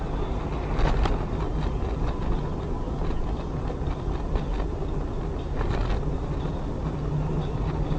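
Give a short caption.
Steady drone of a car driving on the road, heard from inside the cabin through a dash cam, with a few brief knocks.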